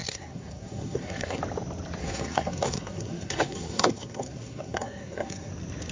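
A boat engine running steadily with a low hum, under scattered light clicks and knocks from the net and its catch being handled on board.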